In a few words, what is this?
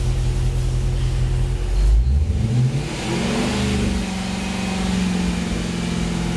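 car engine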